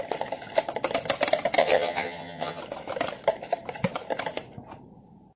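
Wire whisk beating a runny egg mixture in a plastic bowl: rapid clicking and tapping of the wires against the bowl, thinning out and stopping about four and a half seconds in.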